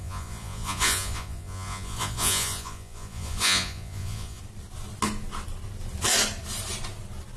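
Kitchen knife chopping fresh ginger on a wooden cutting board: sharp knocks of the blade on the board at an uneven pace, the two loudest about three and a half seconds in and again about two and a half seconds later.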